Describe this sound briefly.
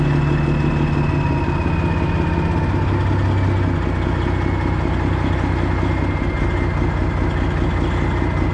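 Semi truck's diesel engine running at low speed while the truck is maneuvered in reverse and around.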